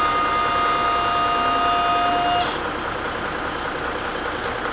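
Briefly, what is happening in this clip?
A truck trailer's hydraulic lift gate cycling.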